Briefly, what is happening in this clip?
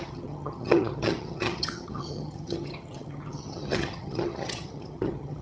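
A person eating.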